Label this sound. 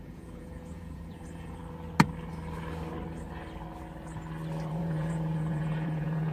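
engine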